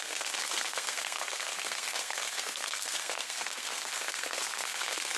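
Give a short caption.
Steady rain falling, a dense hiss with many separate drops ticking through it.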